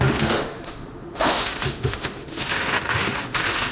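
Sheet of sandwich paper rustling and crinkling in bursts as a hot dog is wrapped by hand, louder from about one and a half seconds in.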